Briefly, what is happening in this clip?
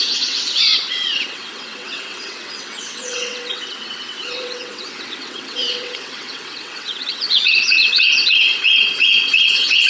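Birds calling: repeated bursts of fast, high chirping trills.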